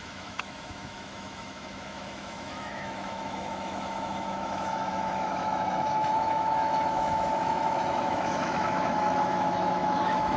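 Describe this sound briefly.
A 7.25-inch gauge diesel-outline miniature locomotive with a rider astride it running past on the track.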